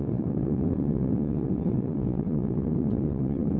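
Steady low rumble of an Airbus A320's IAE V2500 engines and airframe heard inside the cabin while the airliner rolls along the ground.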